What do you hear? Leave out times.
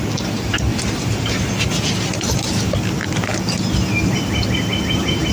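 Raccoons feeding on dry cat food, giving scattered sharp clicks and crunches.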